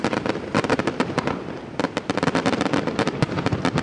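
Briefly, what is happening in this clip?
Daytime fireworks display.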